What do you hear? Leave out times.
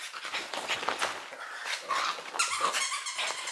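Small flat-faced dog playing excitedly with a plush squirrel toy on a couch, making dog noises over scuffling on the cushions.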